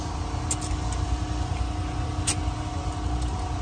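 A steady machine hum over a low rumble, like an engine or generator running nearby. A couple of short sharp metallic clicks come through it, from hose clamps on the turbo boost pipe being worked by hand.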